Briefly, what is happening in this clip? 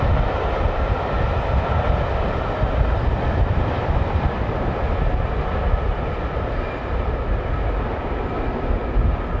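The LMS Princess Coronation class Pacific 6233 Duchess of Sutherland, a steam locomotive, running along the main line with its train, a steady train noise with a heavy low rumble from wind on the microphone.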